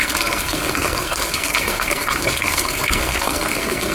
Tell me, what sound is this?
Village foutain-1
A village foutain well nearby. Distant voices of children. A car drives by.
ambiance, field-recording, spring, village-fountain, village-noises